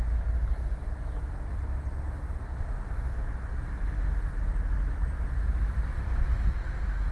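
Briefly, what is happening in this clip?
Wind buffeting the microphone: a steady low rumble that swells and fades.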